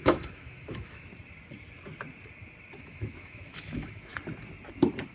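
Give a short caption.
Irregular knocks, bumps and a few sharp clicks from footsteps and the handling of a handheld camera on a wooden deck, over a steady high-pitched hum.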